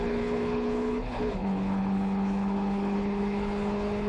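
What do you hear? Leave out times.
Toyota MR2 race car engine at high revs under load, heard from inside the stripped cabin.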